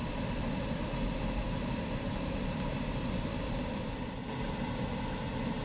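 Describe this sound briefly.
Amtrak passenger train, a diesel locomotive and its coaches, passing at close range. It makes a steady heavy rumble, heard from inside a vehicle's cab.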